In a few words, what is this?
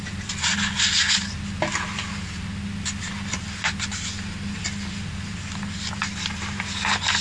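paper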